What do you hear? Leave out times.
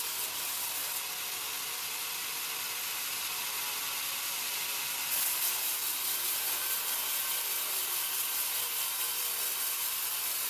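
Sawmill band saw cutting young pine timber: a steady high hiss and rasp from the blade running through the wood. It grows louder for two long stretches, each ending abruptly.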